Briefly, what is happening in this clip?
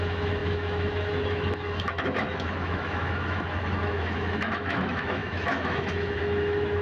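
Heavy diesel engine of a Hitachi hydraulic excavator running steadily while it digs.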